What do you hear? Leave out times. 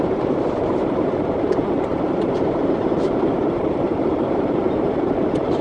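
Class 66 diesel locomotive's two-stroke V12 engine and wheels running steadily, heard from inside its cab as it travels along the line.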